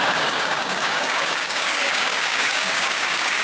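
Studio audience applauding: dense, even clapping from many hands.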